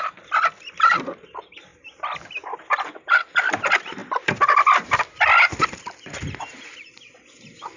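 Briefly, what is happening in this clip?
Domestic hen clucking loudly in quick runs of short calls, mixed with clicks and rustling from close handling.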